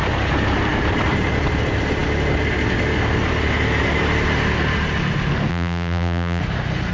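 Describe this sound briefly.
Go-kart engine running hard on track, heard from the driver's helmet; its pitch drops and climbs again a few times as the throttle is lifted and reopened.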